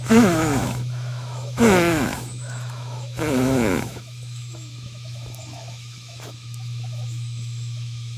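Three short vocal calls about a second and a half apart, each sliding down in pitch, over a steady low hum.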